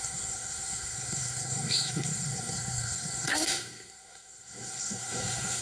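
Forest insects shrilling steadily, with one sharp, loud crack about three and a half seconds in. After the crack the sound drops away for about half a second.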